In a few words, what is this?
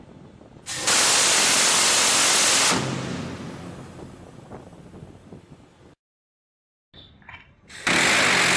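rotary cannon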